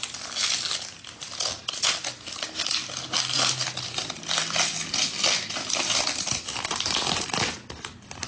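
Foil wrapper of a 2021 Panini Prizm football card pack crinkling and tearing as it is ripped open by hand. The crackling dies down about seven and a half seconds in, leaving a few faint clicks.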